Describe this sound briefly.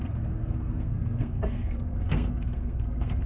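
Steady low rumble of a bus's engine and tyres at highway speed, heard from inside the cabin.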